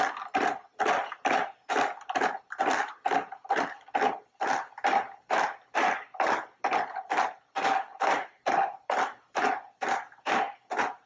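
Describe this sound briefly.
Agility Robotics Digit bipedal robot stepping continuously.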